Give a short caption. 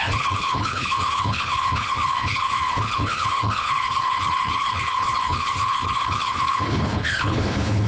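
Honda CB500 inline-four being started on its electric starter, on its first start after a carburetor cleaning and float-height reset. The starter whines and chugs in a short burst, stops.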